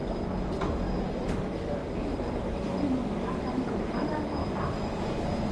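Steady hum and rumble of an MRT train standing at an underground platform with its doors open, with a faint steady high tone, a few light clicks early, and faint passenger voices from about halfway through.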